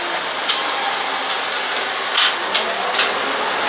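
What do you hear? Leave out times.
Cabin noise inside an Isuzu city bus turning and pulling away.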